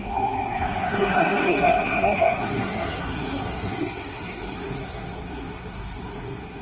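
Electric double-deck regional train moving off along the track, with a rumble and a whine in several tones that slide slowly downward. The sound fades as the train draws away.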